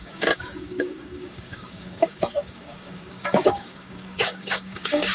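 Scattered clinks and scrapes of a steel bowl and spoon against a kadai as boiled potato pieces are tipped into simmering tomato gravy. There is a sharper knock about three and a half seconds in, then a quick run of scrapes as the pot is stirred.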